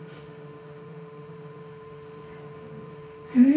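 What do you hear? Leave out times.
Steady electrical mains hum with a few faint steady tones.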